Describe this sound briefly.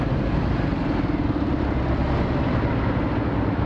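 Road traffic through a roundabout.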